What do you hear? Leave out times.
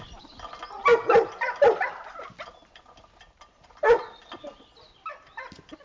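A dog barking in short bouts.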